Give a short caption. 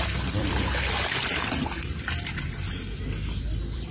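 Hands groping and splashing in shallow, weedy muddy water while fish are caught by hand.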